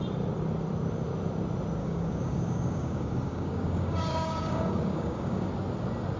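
Electric commuter train sounding its horn once, a short toot of under a second about four seconds in, over a steady low rumble.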